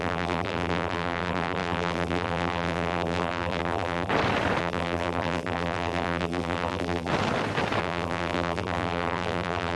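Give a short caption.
Steady wind rush on the microphone of a handlebar-mounted camera on a moving Suzuki GSX-R600 sport bike, with the bike's inline-four engine running underneath.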